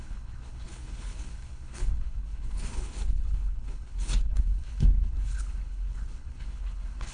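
Cardboard collector box handled and turned on a tabletop: scattered rustles, scrapes and light knocks, one sharper knock a little over halfway, over a steady low hum.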